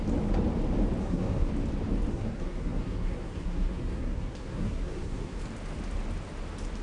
Storm, Malvern, UK
A real-time experience of a storm front that crossed England from the south, the right side of the sound image. The recorder was inside my garage with the metal door open in the horizontal position catching the rain drops. I can be heard in the first moments frantically sweeping out the flood water flowing down the drive from the road above. This is unashamedly a long recording providing the true experience of a long event.
The recorder and microphones were on a chair up under the door to avoid the gusty rain and protected inside a rucksack. The mics were in my home made faux fur wind shield. I used a MixPre 6 II with 2 sennheiser MKH 8020s.
England, United Kingdom, 5 September, ~16:00